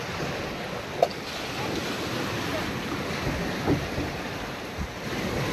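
Small waves breaking and washing around the hull and outrigger of a beached outrigger boat, a steady surging rush, with wind buffeting the microphone. A couple of short knocks sound about a second in and again around three and a half seconds in.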